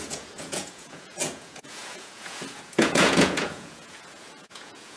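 Last few rasping strokes of carrot on a metal box grater, fading out, then a single louder knock and clatter about three seconds in as the grater is handled on the wooden chopping board.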